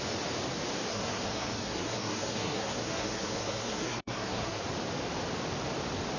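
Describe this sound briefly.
Steady rush of a mountain stream and waterfall cascading over rocks.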